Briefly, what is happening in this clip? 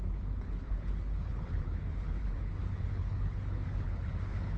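Steady mechanical rumble with a low motor hum under constant background noise.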